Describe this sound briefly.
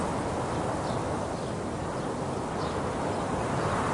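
Outdoor ambience: a steady rushing noise with a few faint, short bird calls scattered through it.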